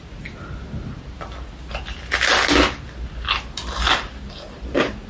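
Close-up chewing of a crusty bread sandwich: a few crisp crunches, the loudest about two and a half seconds in, then softer ones.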